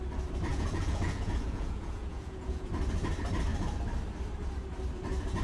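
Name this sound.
diesel engine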